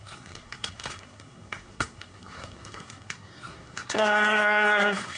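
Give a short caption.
Paper pages and plastic sheet protectors being handled and leafed through, with light rustling and scattered small clicks.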